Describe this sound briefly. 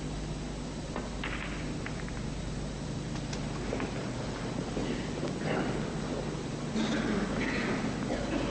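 Snooker balls clicking.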